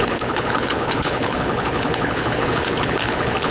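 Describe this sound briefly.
Plastic 5x5 speed cube being turned fast by hand, its layers clicking and clacking in quick irregular runs, over a steady low hum.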